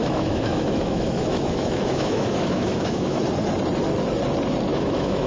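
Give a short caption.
Suzuki 125cc two-stroke engine of a homemade rail cart running steadily at speed as the cart rolls along the rails.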